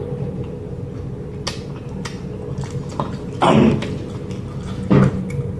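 Close-up mouth sounds of chewing fried chicken wing: a few faint clicks, with two louder wet smacks about three and a half seconds in and about four and a half seconds in.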